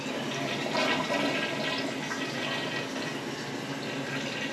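A toilet flushing: water rushing into and swirling around the bowl, with the loudest surge about a second in.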